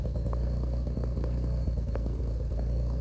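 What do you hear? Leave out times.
BMW E92 started for the first time through a newly installed exhaust.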